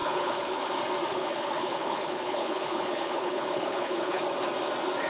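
Medu vadas deep-frying in a large kadai of hot oil: a steady sizzling and bubbling, with an even hum underneath.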